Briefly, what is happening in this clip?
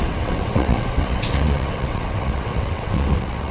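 Nose Electric Railway 7200 series electric train running along the line: a steady rumble of wheels on rail.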